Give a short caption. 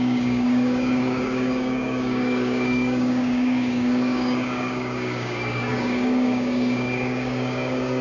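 Kirby Avalir upright vacuum cleaner running on carpet.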